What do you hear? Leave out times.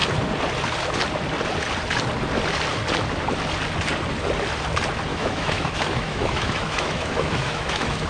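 Dragon boat paddles splashing and water rushing past a boat underway, with wind buffeting the microphone. It is a steady wash of water noise broken by frequent irregular splashes.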